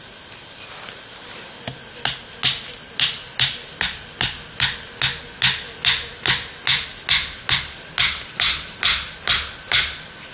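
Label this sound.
knocking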